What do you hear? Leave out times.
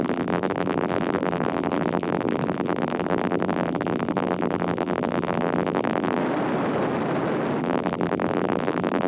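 Steady road and wind noise of a car driving at about 60 km/h, an even rushing sound that holds level throughout.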